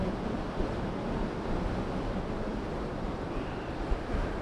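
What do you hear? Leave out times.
Ocean surf breaking offshore and washing up the sand around the pier pilings, a steady rush of waves.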